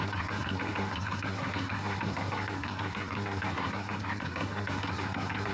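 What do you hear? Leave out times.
Myford lathe's motor and drive running steadily: a low hum with a fast, even rattle through it.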